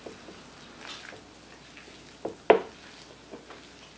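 A spatula folding a thick, creamy crab-dip mixture in a bowl: soft, wet squishing and scraping with a few light taps, the sharpest a little past halfway.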